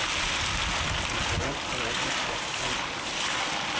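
Wind buffeting the microphone: uneven low rumbling under a steady hiss, with one brief thump about one and a half seconds in.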